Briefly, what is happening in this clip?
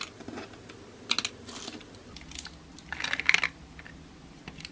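Miniature plastic vegetables being dropped one by one into a small cardboard box: a dozen or so light clicks and taps.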